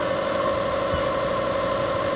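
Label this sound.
machine hum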